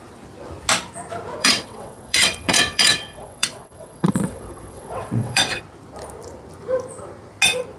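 Metal serving spoon clinking against ceramic plates as potato salad is dished out: about seven sharp clinks, several close together in the first three seconds, then a couple more spread out.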